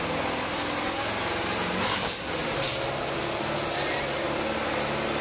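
Kubota tractor's diesel engine running steadily under load as it pulls a train of four trolleys in a pulling contest.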